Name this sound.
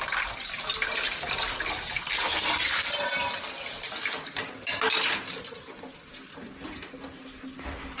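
water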